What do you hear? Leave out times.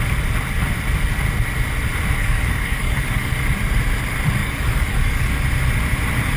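Wind rumbling and buffeting over a motorcycle-mounted camera at road speed, with a Honda CBR250R's single-cylinder engine running steadily beneath it.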